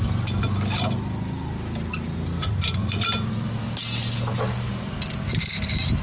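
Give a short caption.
Light metallic clinks and rattles of steel rebar stirrups being bent with a hand bending bar and handled.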